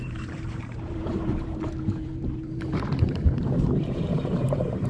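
A small fishing boat sitting on open water, with wind on the microphone and a steady low hum. A clearer tone in the hum stops about two and a half seconds in, and a busier rumble of water and handling noise follows.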